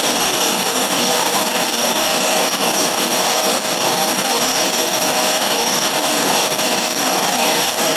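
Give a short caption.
Canister vacuum cleaner running steadily with a constant whine as its floor tool is pushed over a door mat.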